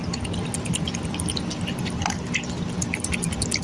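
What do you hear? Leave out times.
Gray tabby cat eating soft wet tuna cat food: faint, irregular wet chewing and licking clicks over a low steady hum.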